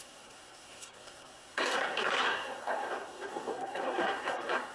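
A metal chainplate is worked loose from its slot in a fiberglass boat deck and set down on the deck. It starts with a sudden clatter about two seconds in, followed by a few seconds of clinking and scraping metal.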